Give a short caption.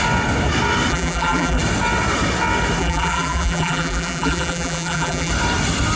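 C12 steam locomotive approaching.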